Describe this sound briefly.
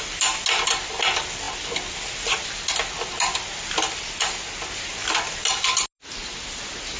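Irregular runs of sharp clicks and light metallic clinks from a hand tool and the fittings on the mini tiller's handlebar bolt and bracket during assembly.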